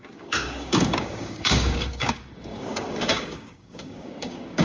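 Steel drawers of a Snap-on Epiq toolbox sliding on their runners: one drawer shut and the next pulled open, with a series of knocks and clunks, the loudest a little under two seconds in and a last one near the end.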